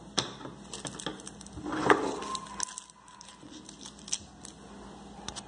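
Plastic packaging crinkling while items are handled, with scattered light clicks and knocks and a louder rustle about two seconds in.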